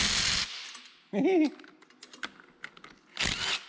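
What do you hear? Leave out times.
Hand tools knocking and clanking on the cast-iron rear-end housing of an Oliver 1855 tractor.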